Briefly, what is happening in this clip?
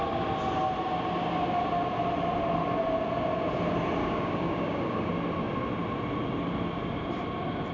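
Bombardier Talent 2 (class 442) electric multiple unit pulling into a station. It runs over the rails and gives off several whining tones that slide down in pitch as it slows.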